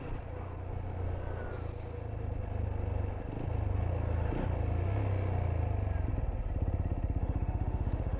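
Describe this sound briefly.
Motorcycle engine running while riding, the revs rising and falling a few times as it pulls away and shifts. By the owner's account its tappets are loose.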